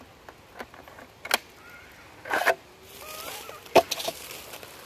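A few sharp clicks and knocks from a plastic cordless chainsaw being handled, the loudest about four seconds in. The saw's motor is not running.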